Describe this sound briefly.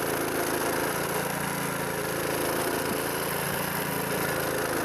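Petrol-engined rail cutting saw running at high speed with its disc grinding through a steel rail.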